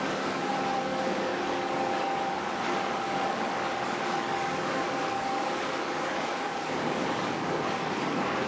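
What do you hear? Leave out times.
Automatic car wash tunnel running: cloth wraparound brushes spinning and slapping against a foam-covered car amid water spray, with a steady machine whine over the wash noise.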